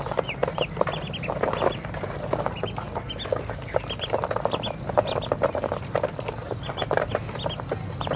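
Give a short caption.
A brood of ducklings peeping in short high calls, in clusters throughout, while they feed. Their bills click and tap against a feeder of crumble feed.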